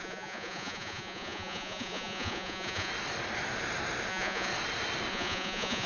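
Airliner jet engines running as the aircraft taxis: a steady rushing noise with a faint high whine, growing gradually louder.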